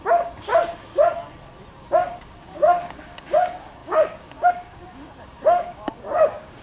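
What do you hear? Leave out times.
A dog barking repeatedly.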